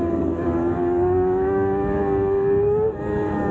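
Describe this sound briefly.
Yamaha R6's 600 cc inline-four running at high revs. Its pitch sags and climbs.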